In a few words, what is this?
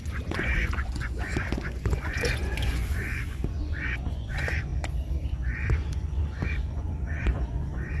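bird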